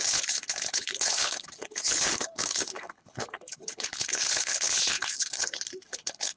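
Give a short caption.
Foil wrappers of trading-card packs being torn open and crinkled by hand, in repeated bursts of rustling with short pauses between.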